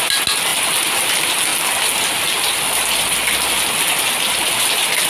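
Coconut-milk curry with sweet snails bubbling at the boil in a pan: a steady crackling, spattering hiss. Two sharp clicks near the start.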